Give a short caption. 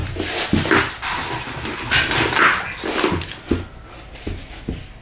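Small wooden pieces being handled and moved on a wooden board: sliding scrapes with several light wooden knocks.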